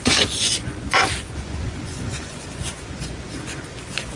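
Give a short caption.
Cotton macrame cord rustling and rubbing as hands pull it through and tighten a knot.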